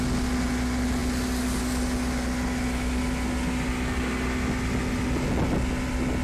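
Motorboat engine running at a steady speed while under way, a constant drone with a steady hum in it, over an even rushing noise of wind and water.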